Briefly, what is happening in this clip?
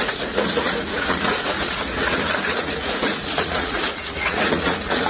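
150 HP dual-shaft electric motor running steadily on test: a constant hum over even noise, with a continuous light crackling rattle.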